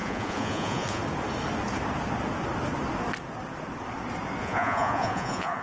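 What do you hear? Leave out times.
Toy poodle puppies yipping.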